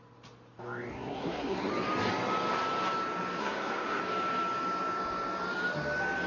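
High-velocity pet dryer blowing through its hose without a concentrator cone: it switches on about half a second in, the motor winding up in a rising whine to a steady high whine over a strong rush of air, with the pitch stepping slightly higher near the end.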